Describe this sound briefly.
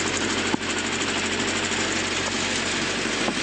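Komatsu PC55MR mini excavator's diesel engine running under load while it digs and dumps dirt and rock into a drywasher, with gravel pouring and rocks clattering off the screen.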